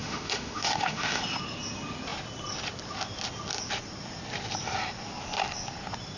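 Knife cutting dragon fruit: a scattering of short, sharp clicks and taps of the blade, bunched in two clusters and then once more near the end.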